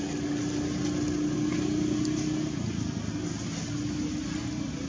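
A steady motor hum with a held low tone over a low rumble, which drops out briefly about three seconds in.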